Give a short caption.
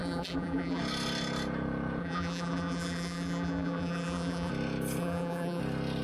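Beer-battered yellowtail fillets frying in a pot of hot oil, sizzling and crackling on and off, over a steady hum from a portable generator.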